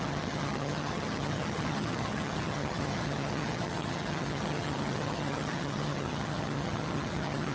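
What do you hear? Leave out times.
Steady rushing of a swollen, muddy river in flood, its fast brown water churning over rocks after heavy rain.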